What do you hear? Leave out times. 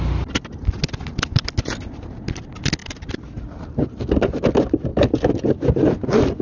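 Pressure washer driven by a Honda GX800 V-twin engine, its water jet hissing steadily onto asphalt roof shingles.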